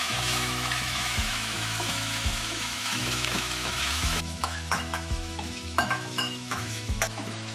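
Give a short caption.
Sliced onions sizzling as they sauté in a black cast-iron pot.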